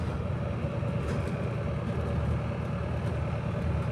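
Steady low rumble of a city bus running, heard from inside the passenger cabin, with a faint steady whine over it.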